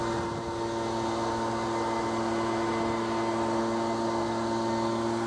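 Steady engine-like mechanical drone holding one unchanging pitch.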